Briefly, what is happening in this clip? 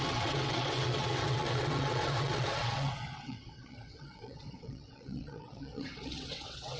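Sesame seed washing-peeling machine's agitator churning sesame and water in its steel tank.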